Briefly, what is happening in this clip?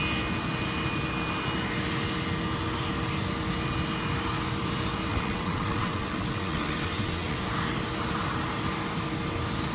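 Steady jet engine noise from a McDonnell Douglas MD-88 taxiing past on its rear-mounted Pratt & Whitney JT8D engines, over a continuous ramp hum with two steady tones.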